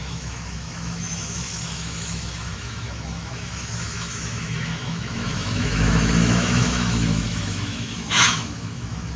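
A motor vehicle engine running nearby, growing louder about six to seven seconds in and then fading, with one short, sharp hiss about eight seconds in.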